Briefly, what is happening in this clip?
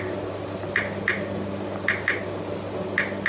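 Smartphone keyboard clicks as someone types with the thumbs.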